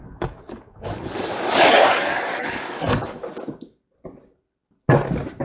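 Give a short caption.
A cardboard shipping box being handled and torn open.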